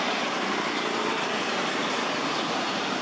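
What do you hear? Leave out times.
Steady rushing outdoor background noise with no clear pitch.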